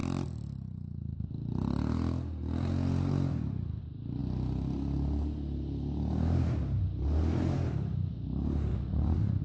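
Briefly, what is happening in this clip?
Yamaha Kodiak ATV's single-cylinder four-stroke engine breathing through a homemade exhaust.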